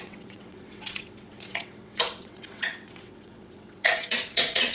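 Metal forks scraping and clinking against the inside of a Crock-Pot slow cooker while shredding cooked pork. Scattered single strokes come first, then a quick run of louder ones in the last second.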